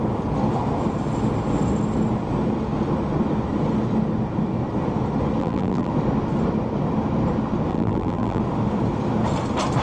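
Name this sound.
cable car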